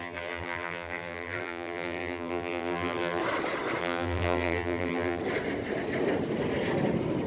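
Jet noise from Red Arrows BAE Hawk T1 jets and their Adour turbofan engines on a low display pass: a steady rushing roar that slowly grows louder as the jets come closer.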